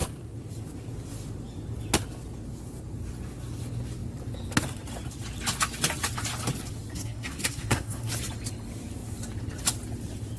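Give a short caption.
Water splashing and dripping as a hand dips and sloshes in the water beside a wooden canoe, with scattered sharp knocks and taps.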